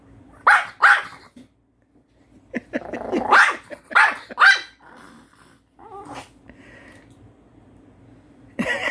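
Small Pomeranian barking and growling at the owner to demand a treat of Korean melon. Two sharp barks come about half a second in, then a quick run of three or four barks with growling, and a longer grumbling, barking stretch near the end.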